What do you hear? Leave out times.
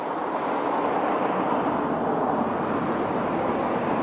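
Steady rumbling noise of a train running past on the tracks.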